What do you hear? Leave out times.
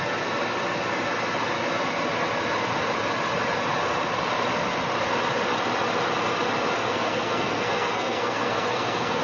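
Diesel engine of a crane lorry running steadily to power its truck-mounted hydraulic crane as it holds and swings a load.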